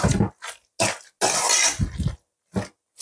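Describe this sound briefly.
A spoon stirring mayonnaise-dressed shredded cabbage and carrot in a stainless steel bowl: a quick, uneven run of short wet crunching strokes.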